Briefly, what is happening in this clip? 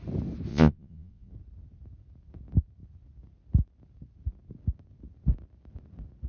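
Blaupunkt and Schallen 16-inch plastic pedestal fans running on medium, their airflow buffeting the microphone with a rumbling rush that comes and goes. There are a few sharp clicks.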